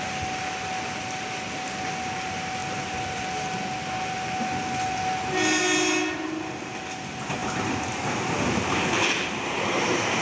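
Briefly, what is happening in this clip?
KRL commuter electric train passing through the station at speed without stopping: a long steady rush of wheels on rails.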